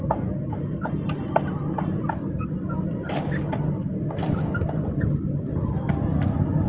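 Chickens pecking grain from a plastic feeder cup: quick, irregular beak taps, several a second, over a steady low hum, with two short rustling noises near the middle.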